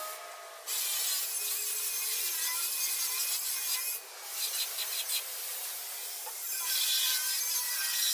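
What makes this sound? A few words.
rag rubbing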